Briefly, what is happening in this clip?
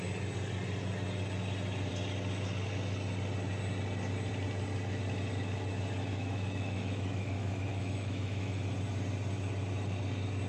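A riverboat's diesel engine running steadily at cruising speed, a deep, even hum, over a constant hiss of water and wind.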